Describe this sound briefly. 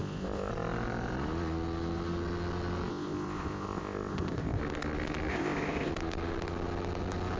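Yamaha R15 V3's 155 cc single-cylinder engine running at steady cruising revs, with wind rushing over the microphone.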